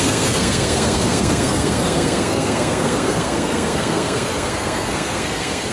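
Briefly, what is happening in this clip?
Ocean surf breaking on the shore: four waves come in, each a rising rush of noise that builds, crashes and slowly fades before the next.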